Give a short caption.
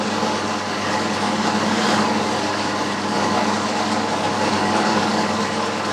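Boxford metal lathe running with its spindle turning slowly, set at about 40 revolutions a minute: a steady motor hum with gear and belt whir.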